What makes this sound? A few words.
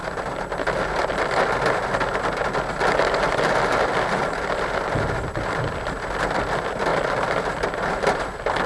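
rain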